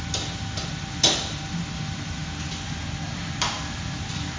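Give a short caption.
Commercial kitchen background: a steady low hum of ventilation with a faint whine. Over it come about five sharp clinks of kitchenware.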